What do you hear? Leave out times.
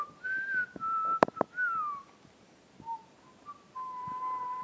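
A man whistling a tune in short phrases with sliding notes, pausing between groups of phrases.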